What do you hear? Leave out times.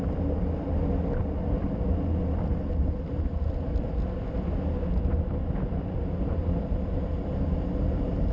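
Steady wind rush buffeting the microphone of a handlebar-mounted GoPro Session on a road bike descending fast, with the tyres rumbling on the asphalt.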